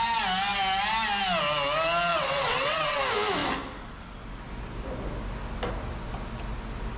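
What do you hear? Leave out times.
Pneumatic cut-off tool whining as it cuts through the sheet metal of a truck's rocker panel, its pitch wavering as the wheel is loaded.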